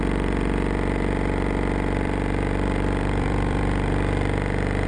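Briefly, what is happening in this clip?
Motor and propeller of a remote-controlled aircraft, heard close up from the onboard camera, running steadily under wind rush.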